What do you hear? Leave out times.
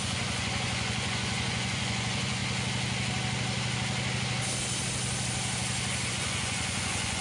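Band sawmill running steadily, its vertical blade ripping lengthwise through a long wooden beam, a dense hiss over the constant hum of the mill's drive.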